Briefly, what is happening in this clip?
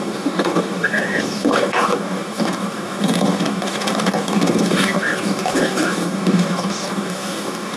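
Pancake batter and butter sizzling in a non-stick frying pan: faint, irregular crackles and small pops, with a spatula scraping and tapping against the pan.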